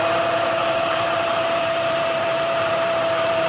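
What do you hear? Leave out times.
CNC milling machine spindle driving a face mill through a heavy cut at 2,000 RPM.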